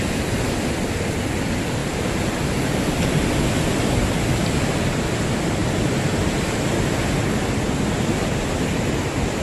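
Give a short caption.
Steady noise of surf breaking on a rocky, pebbly shore, mixed with wind rumbling on the microphone.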